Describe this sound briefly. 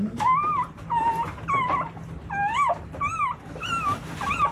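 Newborn Akita puppies squeaking and whimpering.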